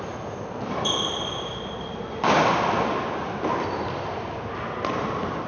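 Badminton rally: rackets striking the shuttlecock about five times, roughly every second and a quarter, the loudest hit about two seconds in, each with a short echo off the hall. High squeaks of sneakers on the court floor come in the first half.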